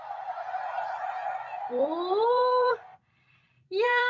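A woman's voice gives a loud, drawn-out exclamation that rises in pitch about two seconds in and holds briefly. It comes over a steady hazy background that fits stadium crowd noise from the concert video.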